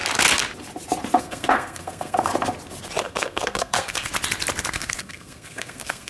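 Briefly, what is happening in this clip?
A string of crinkling, crackling and clicking noises as hair and beauty products are handled.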